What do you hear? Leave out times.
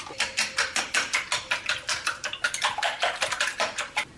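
Chopsticks beating eggs in a bowl.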